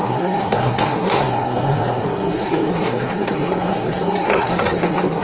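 Two eggs frying in oil in a pan: a steady sizzle over a low hum, with a few sharp clicks of metal on the pan, the loudest just under a second in.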